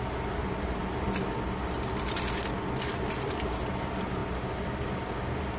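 Fish pieces sizzling on foil in a pan: a steady hiss with a few sharp pops and crackles, most of them together about two to two and a half seconds in.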